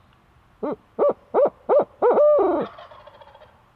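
Barred-owl hooting: five short hoots in quick succession, then a longer drawn-out final hoot that trails off faintly.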